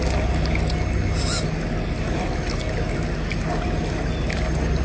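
1/10-scale RGT EX86110 RC crawler creeping over a rock ledge, its small electric motor and gears whining faintly over a steady rushing noise with a low rumble.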